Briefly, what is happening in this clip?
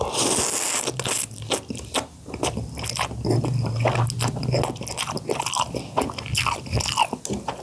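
Close-miked slurping and chewing of soupy instant noodles: a continuous run of wet mouth smacks and clicks.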